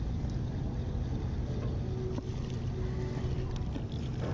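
Boat motor running with a steady low hum, with wind noise on the microphone.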